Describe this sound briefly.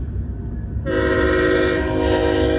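BNSF diesel locomotive's air horn, a chord of several notes, sounding for a grade crossing.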